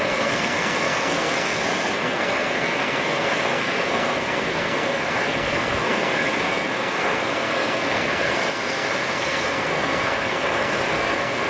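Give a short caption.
Moscow Metro 81-775/776/777 (Moskva-2020) train standing at a station platform with its doors open, its equipment giving a steady hum with several steady whining tones, over the even noise of the station hall.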